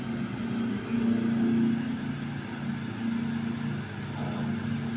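Cosmos WIF-1803 18-inch industrial wall fan running and oscillating: a steady motor hum with the rush of air from the blades, a little louder for a moment about a second in.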